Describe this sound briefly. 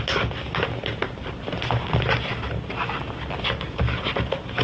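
A paper bag crinkling and rustling as it is opened out and its top folded over by hand.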